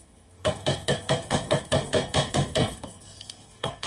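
Spatula knocking against the side of a ceramic mixing bowl of cake batter: a quick, even run of about a dozen sharp knocks, about five a second, then two more knocks near the end.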